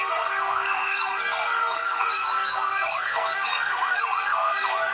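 A siren yelping: a fast rising-and-falling wail repeating about three times a second, with two wails overlapping slightly out of step, above the din of a celebrating crowd.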